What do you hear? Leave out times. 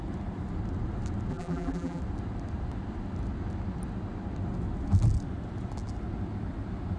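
Steady low road and engine rumble heard inside a moving car's cabin at highway speed.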